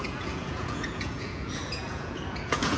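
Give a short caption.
Badminton rally.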